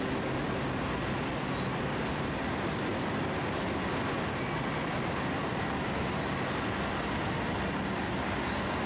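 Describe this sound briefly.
Freight trains rolling past on adjacent tracks: an intermodal train of trailers on flatcars and a train of covered grain hoppers. Their steel wheels on the rails make a steady, loud rumble and clatter, with a few faint, brief wheel squeals.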